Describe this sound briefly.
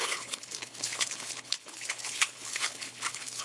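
Biting into and tearing the crisp coating and meat of a sauced fried-chicken drumstick, with crunching and chewing and the crinkle of clear plastic gloves.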